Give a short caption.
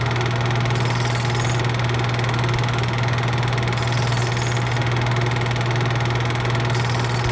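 8mm film projector running.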